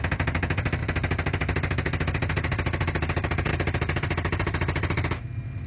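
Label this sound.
machine gun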